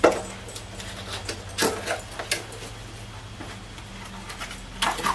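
A cardboard toy box being handled and opened: a few scattered light crinkles and clicks.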